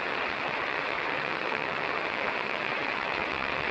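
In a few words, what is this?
stream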